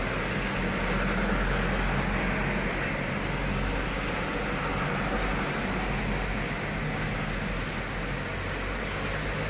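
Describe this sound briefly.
Heavy rain pouring onto flooded pavement and puddles, a steady hiss, with vehicles passing on the wet road.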